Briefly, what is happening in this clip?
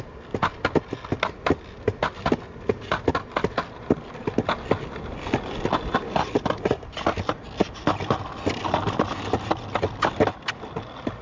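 Skateboard rolling slowly on a concrete sidewalk.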